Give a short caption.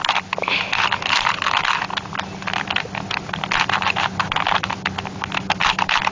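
ShengShou 2x2 plastic puzzle cube being twisted quickly in the hands: a continuous run of rapid plastic clicks and scrapes as its layers turn. It turns smoothly.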